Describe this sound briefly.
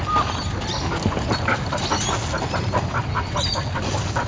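Working kelpie panting and whining while moving sheep, over scuffing footsteps on gravel.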